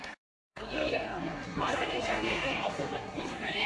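Indistinct chatter of several voices in a large hall, after a brief dead gap about half a second in where the sound cuts out completely.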